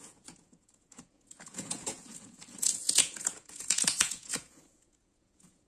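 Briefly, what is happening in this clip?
Corrugated cardboard box being torn open and handled by hand: rustling, crinkling and ripping of cardboard and packing tape.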